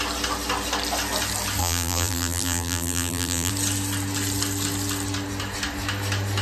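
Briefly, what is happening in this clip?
Water pouring from a hose as hands are washed. Underneath is the steady hum of a portable milking machine's vacuum pump motor.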